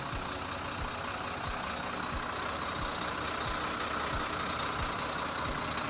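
Bharat Benz 2523 tipper truck's diesel engine running steadily while the hydraulic hoist tips the load body up, with a faint steady whine over the engine. The sound cuts off suddenly near the end.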